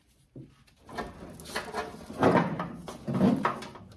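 Wiring and connectors in a car's engine bay being handled and pulled loose: irregular rustling, scraping and clicking, with two louder knocks in the second half.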